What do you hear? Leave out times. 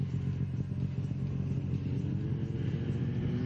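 Snowmobile engine running steadily.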